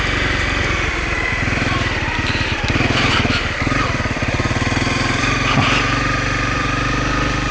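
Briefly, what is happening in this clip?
Honda CRF250L's single-cylinder four-stroke engine running under way on a dirt road, its note shifting in steps a few times as the throttle and gears change.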